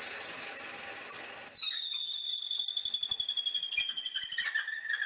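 A high-speed drill bit boring into sycamore turning on a lathe squeals. About two seconds in, a loud high squeal starts. It slowly sinks in pitch and wavers rapidly, then near the end it drops to a lower squeal.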